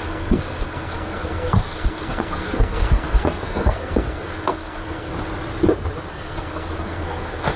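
Scattered knocks and bumps, about eight spread irregularly, as an electric dough maker is taken out and handled, over a steady low hum.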